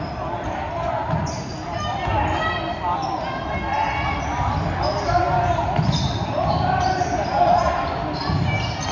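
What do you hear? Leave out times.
Crowd in an echoing school gym talking and calling out during a basketball game, with the basketball bouncing on the hardwood court.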